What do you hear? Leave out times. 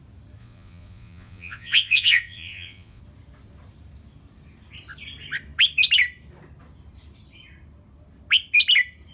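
Red-whiskered bulbul singing.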